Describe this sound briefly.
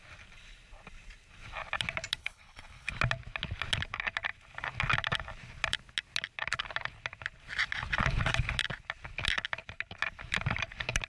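Skis scraping and carving through snow in uneven surges as the skier turns, with many sharp clicks and knocks throughout.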